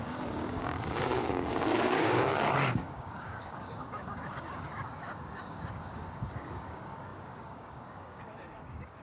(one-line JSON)
{"title": "Tempelhofer Feld, Berlin - noisy kite", "date": "2018-10-03 17:35:00", "description": "a kite is rattling in the wind (which unfortunately also hits the microphones)\n(Sony PCM D50)", "latitude": "52.48", "longitude": "13.40", "altitude": "47", "timezone": "Europe/Berlin"}